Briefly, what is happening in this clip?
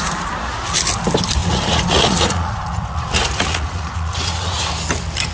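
Irregular footsteps with scattered small knocks, scrapes and crinkling over a steady low rumble.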